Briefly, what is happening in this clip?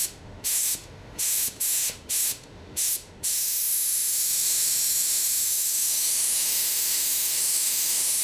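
Iwata Supernova spray gun spraying basecoat with compressed air.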